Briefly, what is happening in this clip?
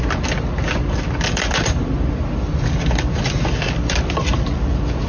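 Cardboard box flaps opened and paper drink-mix stick packets handled and dropped into a plastic container: a dense run of light crinkles, taps and clicks.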